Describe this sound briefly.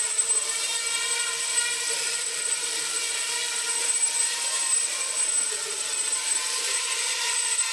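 Small quadcopter's four electric motors and propellers whining as it hovers, the pitch wavering up and down as the flight controller keeps correcting.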